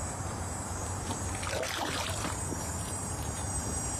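Water splashing at the shoreline from a hooked largemouth bass thrashing in the shallows, with a louder splash about two seconds in.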